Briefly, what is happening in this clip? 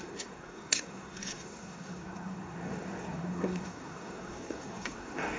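Scattered small plastic clicks and taps as a SIM card is pushed into the holder of a TK102B GPS tracker and the opened plastic case is handled, over a faint steady hum.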